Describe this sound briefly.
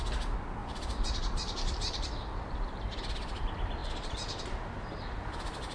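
Wild birds chirping and calling.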